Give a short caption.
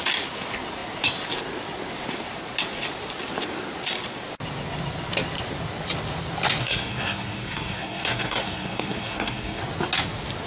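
Footsteps on rough, uneven trail ground: irregular sharp clicks and scrapes, sometimes several in quick succession.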